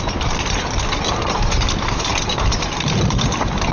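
Zipline trolley rolling along the steel cable, with irregular clicking and rattling over a noisy rush.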